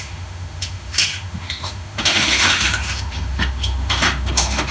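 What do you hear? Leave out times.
Plastic toy building blocks clicking and clattering as a child rummages through a plastic bin full of them. A few separate clicks come first.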